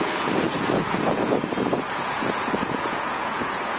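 Wind buffeting the microphone, a steady rushing noise with irregular low gusts, a little stronger in the first two seconds.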